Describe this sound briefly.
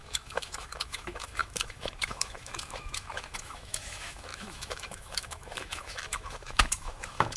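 Several people chewing and crunching food close to the microphone, mostly raw vegetables such as bitter melon and cucumber, with irregular sharp crunches and mouth clicks throughout.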